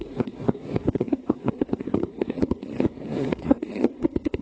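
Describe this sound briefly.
Fireworks display heard at close range: a dense, unbroken barrage of bangs and crackles from aerial shells and ground-fired fountains going off in quick succession.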